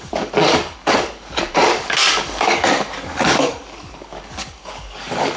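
Cardboard shipping box being opened: a series of short ripping and scraping sounds of packing tape and cardboard flaps, with rustling in between.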